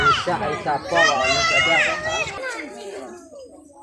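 Several voices, children's among them, chattering and calling over one another; the talk dies down in the last second or so.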